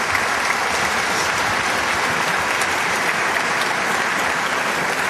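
Audience applauding steadily, welcoming a guest speaker who has just been introduced.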